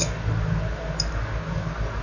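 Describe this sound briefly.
Knock-off fidget spinner's bearing whirring with a steady high-pitched buzz while it spins.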